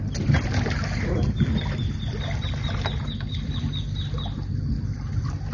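Gentle water sloshing and lapping against a wooden dock, with a few small splashes. A bird calls in the background, a quick run of about a dozen short, high, falling notes starting about one and a half seconds in.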